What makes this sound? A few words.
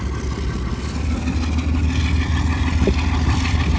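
freight train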